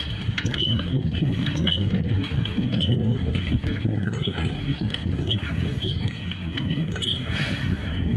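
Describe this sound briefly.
Wind buffeting the microphone while riding along a road, a loud, steady low rumble.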